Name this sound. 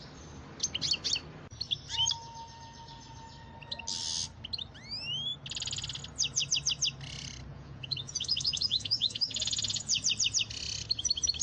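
finch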